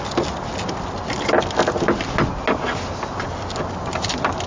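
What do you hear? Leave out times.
Scattered clicks and light knocks of metal hose clamps and a rubber hose being handled and pushed onto a truck's transmission cooler line.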